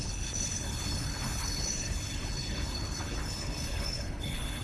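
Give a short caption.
Loaded coal train's open hopper cars rolling past: a steady heavy rumble of steel wheels on rail.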